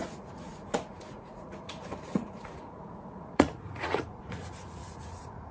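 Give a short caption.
Unboxing handling noise: a zippered carry case opened and handled, with cardboard packaging and its foam insert rubbed, tapped and slid apart in scattered clicks, scrapes and rustles.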